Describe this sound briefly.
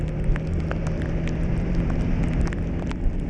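Bus engine droning inside the cab while driving. Its note rises steadily.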